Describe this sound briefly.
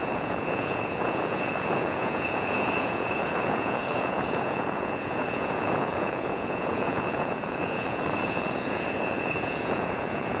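F/A-18C Hornet jet engines on an afterburner takeoff roll and climb-out: a loud, steady jet roar with a steady high whine over it.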